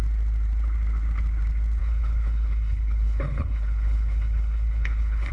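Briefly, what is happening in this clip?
Motorboat running at a steady cruising speed: a constant low rumble of engine and hull moving through the water.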